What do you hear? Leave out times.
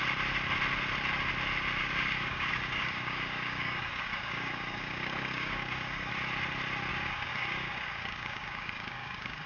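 KTM dirt bike engine running on a dirt trail, its revs rising and falling with several short drops as the throttle is eased off, over a loud steady rush of wind on the microphone.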